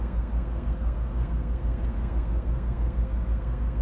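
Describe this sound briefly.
Steady low rumble of ship diesel machinery with a faint constant hum, under wind buffeting the microphone.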